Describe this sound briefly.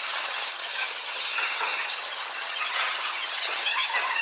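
Ice hockey play on an arena rink: skate blades scraping the ice and sticks and puck clicking, a steady hiss full of small clicks.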